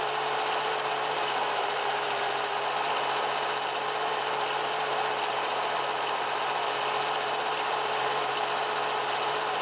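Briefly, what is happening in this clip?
A steady machine whir with a constant mid-pitched hum, unchanging throughout.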